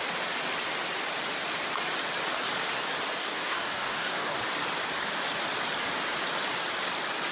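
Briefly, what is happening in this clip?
Shallow, rocky river running steadily: an even rush of flowing water.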